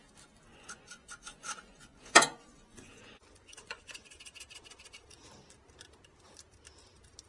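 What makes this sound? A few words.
sandpaper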